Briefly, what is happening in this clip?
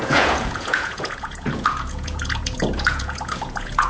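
Water dripping and trickling in a small tiled room.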